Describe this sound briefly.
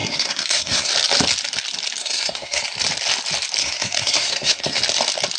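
Cardboard smartwatch box being handled and opened.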